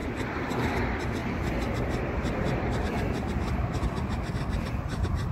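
Winda Liberty Fountain, a ground firework fountain, burning with a steady scratchy hiss of its spark spray.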